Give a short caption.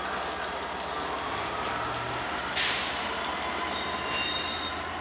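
Class 67 diesel locomotive 67016, its two-stroke V12 engine running steadily as it hauls coaches slowly away, with thin squealing tones from the wheels on the track.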